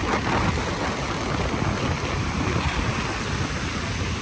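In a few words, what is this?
ocean surf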